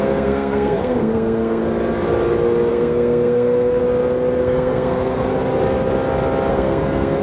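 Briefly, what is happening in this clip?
Car engine heard from inside the cabin, driven hard on a circuit.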